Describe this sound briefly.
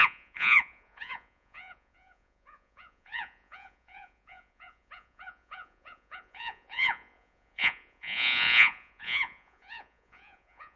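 Ducklings peeping.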